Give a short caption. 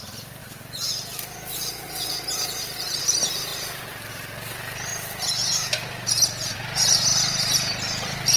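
Honda Africa Twin motorcycle engine labouring up a steep hill, a steady drone that grows louder as it approaches. Birds chirp repeatedly over it.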